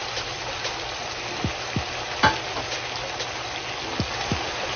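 Sliced carrots, bell peppers and onion rings sizzling steadily in hot oil and vinegar in a skillet, being stirred with a silicone spatula at first, with a few scattered soft taps and pops.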